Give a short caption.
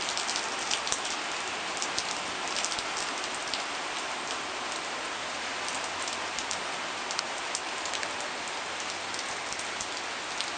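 Torrential cloudburst rain: a steady dense hiss, peppered with many sharp ticks of drops striking a nearby surface.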